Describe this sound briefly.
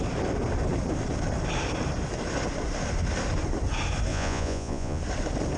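Wind rushing over the microphone of a camera moving fast down a groomed ski run, mixed with the hiss and scrape of edges cutting the packed snow.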